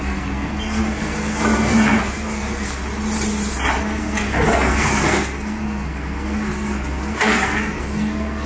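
Doosan DX140W wheeled excavator's diesel engine running steadily while its bucket digs into and drags concrete and brick rubble, with repeated crashes and scrapes of falling debris, the loudest about one and a half seconds in and again about seven seconds in.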